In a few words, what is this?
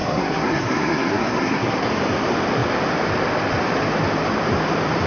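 river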